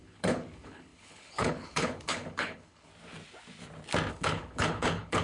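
Door card of a Mk1 Mazda MX-5 door being pressed home, its plastic poppers knocking into the door: a string of sharp thuds, about five spread through the first half and a quicker run of about six near the end.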